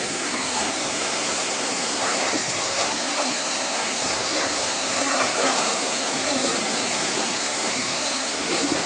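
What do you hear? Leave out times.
Steady rush of a waterfall, with indistinct voices of people talking in the background.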